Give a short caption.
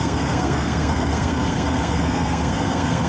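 Dasmesh 9100 self-propelled combine harvester at work cutting a crop, its diesel engine and threshing machinery giving a steady drone.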